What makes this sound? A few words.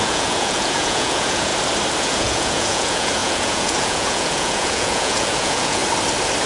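waterfall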